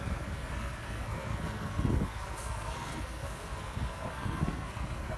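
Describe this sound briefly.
Heavy truck diesel engines running under load as one truck tows another out of the snow on a rope.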